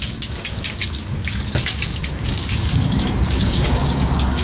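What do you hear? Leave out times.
Water from a hose jetting onto a concrete floor and wall: a steady hiss with constant splashing.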